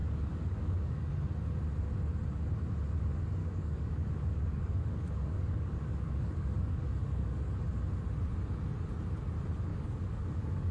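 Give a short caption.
Steady low rumble of a jet airliner in flight: engine and airflow noise heard from inside the passenger cabin.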